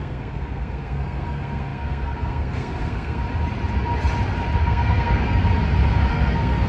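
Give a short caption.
Jet airliner engines.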